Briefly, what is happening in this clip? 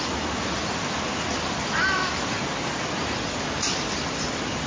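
Steady low rumble of street ambience.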